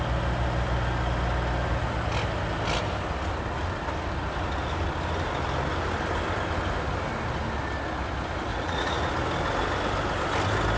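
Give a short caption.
Semi truck diesel engine running.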